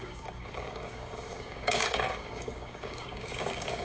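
Wooden skewers being pulled from a water-filled plastic bag and dropped into a plastic tub: a brief clatter of light clicks about two seconds in, with a few fainter clicks near the end.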